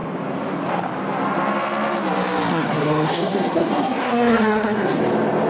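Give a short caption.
Race cars passing at speed on a street circuit.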